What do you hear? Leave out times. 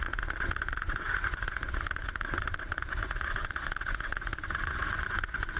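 Electric motor and gears of a radio-controlled dune buggy running under way, a steady high whine that wavers a little in pitch, heard close up from a camera mounted on the buggy.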